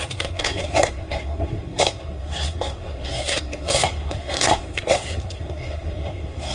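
Small paper snips cutting paper: short, faint snips at irregular intervals, each cut quick and crisp.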